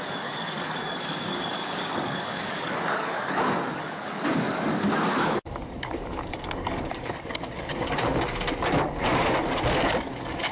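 Tornado wind roar, a loud continuous rush of noise heard from indoors beside the windows. After a sudden cut about five seconds in, the roar is heard from inside a vehicle in the tornado, fuller and louder, with many sharp knocks and cracks as debris strikes.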